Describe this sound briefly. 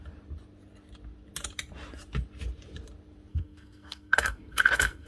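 Scattered clicks and light knocks of hard plastic and metal parts as the sleeve and cap are fitted over a Bosch GBH 5-40 DCE hammer's tool holder.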